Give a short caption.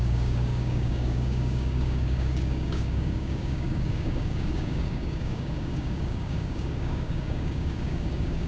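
Inside a LiAZ-5292.22 city bus on the move: a steady low engine hum under road and tyre noise, with a few clicks and rattles from the cabin.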